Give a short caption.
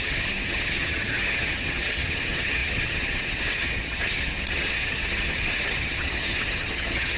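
Steady rushing hiss of water and spray as a knee board is towed over a motorboat's wake, with the wind of the run on the microphone and low buffeting thumps now and then.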